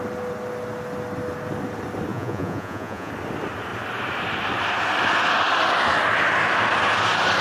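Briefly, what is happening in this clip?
Airliner jet engines.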